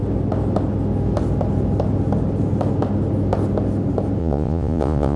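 Chalk writing on a chalkboard: a string of short, irregular taps and scratches as letters and bond lines are drawn, over a steady low hum.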